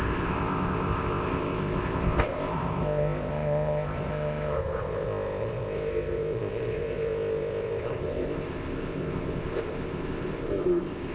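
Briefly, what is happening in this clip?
Ferrari 458 Spider's naturally aspirated V8 accelerating under load.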